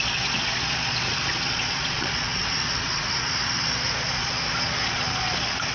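Steady trickle of water in a goldfish breeding tank, with a faint low hum underneath.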